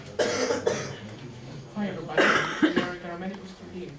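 A person coughing twice, sharply, about half a second in and again about two and a half seconds in, with a little low voice sound between.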